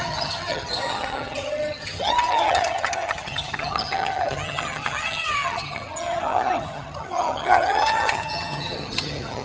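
A basketball bouncing on a hardwood gym floor, mixed with many short, rising-and-falling squeaks from sneakers on the floor, during fast play in an echoing gym.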